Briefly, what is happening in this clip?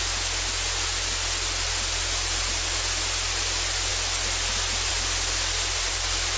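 Loud, steady hiss of static with a low hum beneath it.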